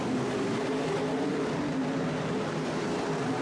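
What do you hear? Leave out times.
IMCA modified dirt-track race cars' V8 engines running at racing speed, several at once, their pitch rising and falling as they go around the oval.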